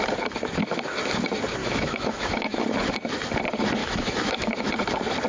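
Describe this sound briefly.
An action camera rattling and knocking in its broken mount on a moving mountain bike, with dense, irregular clatter from the rough trail and wind rushing over the microphone.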